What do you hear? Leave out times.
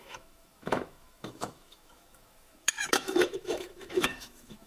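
Stainless steel stovetop coffee percolator being assembled, its metal basket, spreader cover and lid clinking and clattering into place.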